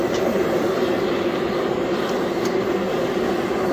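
Electric forge blower running steadily, a hum over rushing air feeding the coal fire, with a few faint clinks.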